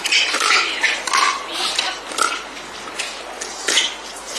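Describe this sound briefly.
Pickleball paddles striking the plastic ball back and forth in a long rally.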